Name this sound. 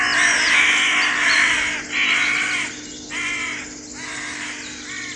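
owl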